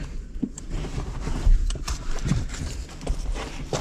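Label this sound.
truck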